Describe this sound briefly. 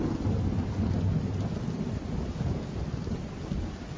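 Steady rain with rolls of thunder over it.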